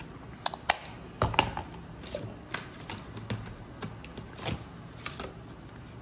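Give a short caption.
Irregular small clicks and taps of an acrylic paint tube.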